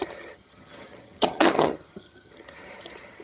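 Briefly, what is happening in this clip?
Metal clinks and scrapes of a spanner being worked on a battery terminal bolt.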